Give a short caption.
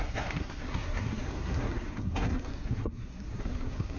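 Cross-country mountain bike (Santa Cruz Blur) descending a dirt and rock singletrack at speed: a continuous rumble of wind on the microphone and tyres on dirt, with frequent clatters and knocks as the bike rattles over roots and rocks.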